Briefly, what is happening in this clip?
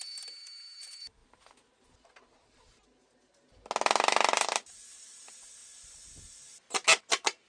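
Woodworking power tools working plywood in short bursts.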